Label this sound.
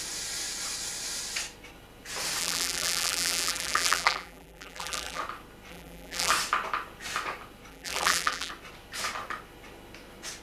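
toy electric motor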